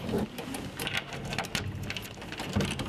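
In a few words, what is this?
keys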